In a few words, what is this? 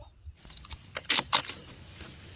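air rifle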